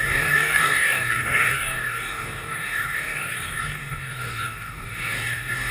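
Two-stroke snowmobile engines: one runs steadily at idle while another is revved up and down repeatedly.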